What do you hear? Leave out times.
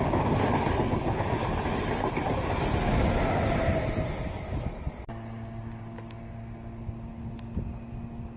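Electric-locomotive-hauled intercity passenger train passing through a station at speed: a rush of wheels on rail and rattling coaches builds, peaks, and fades away.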